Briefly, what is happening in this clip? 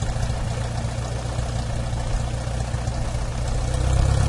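Airplane engine running while the aircraft taxis.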